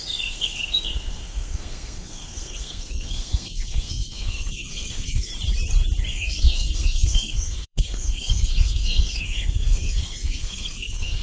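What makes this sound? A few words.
birds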